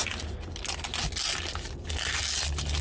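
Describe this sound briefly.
Protective plastic film being peeled off a mirror-finish LED door sill plate: irregular crackling and crinkling as the film tears away from the surface.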